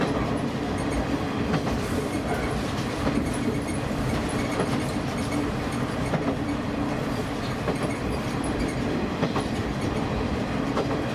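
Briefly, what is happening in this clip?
KiHa 31 diesel railcar running along the line: a steady engine drone with the clickety-clack of the wheels over rail joints.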